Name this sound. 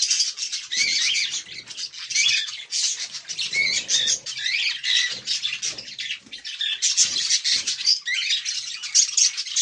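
parrot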